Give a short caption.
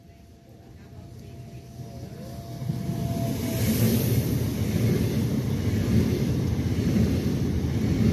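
SBB RAbe 501 Giruno electric multiple unit passing through a station at speed.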